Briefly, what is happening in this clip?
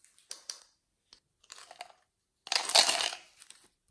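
Small plastic slime jars and bottles being handled, opened and squeezed out, making an irregular string of clicks, crackles and squishes.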